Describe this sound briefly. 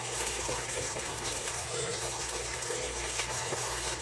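Steady hiss with a faint low hum underneath: kitchen background noise, with no distinct knocks or handling sounds standing out.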